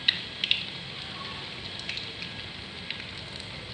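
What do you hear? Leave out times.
Battered bread pakoras deep-frying in hot oil in a karahi: a steady sizzle with scattered sharp pops.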